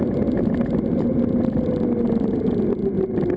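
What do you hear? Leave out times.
Zero FX electric motorcycle on the move: a steady rushing noise with the electric drive's whine over it. The whine holds one pitch for most of the ride.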